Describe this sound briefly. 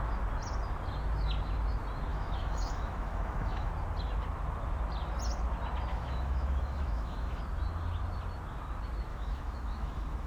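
Outdoor wind: a steady rushing that swells and fades, with low rumbling gusts on the microphone.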